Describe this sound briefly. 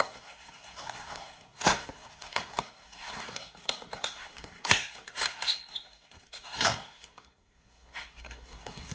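Screen protector packaging being handled and opened.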